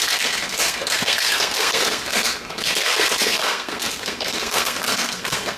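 Yu-Gi-Oh trading cards being handled: a dense run of quick paper rustles and scrapes as the cards are slid and shuffled through the hands, fading near the end.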